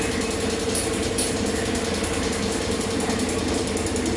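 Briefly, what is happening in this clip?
Hundreds of silkworms chewing mulberry leaves on a rearing bed: a dense, steady crackling rustle with scattered small clicks. A steady low hum runs underneath.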